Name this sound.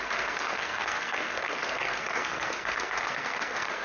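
audience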